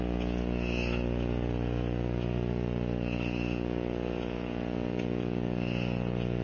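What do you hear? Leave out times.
A loud, steady humming drone with many even overtones.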